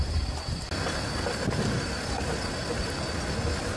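Cooking utensils knocking and scraping on a griddle pan of stir-fry, with a sharp clack right at the start and another about a second and a half later, over a steady low rumble of wind on the microphone.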